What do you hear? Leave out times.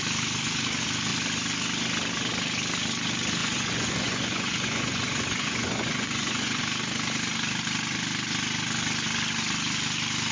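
A boat engine running steadily at cruising speed, a constant drone with noise from the water and hull over it.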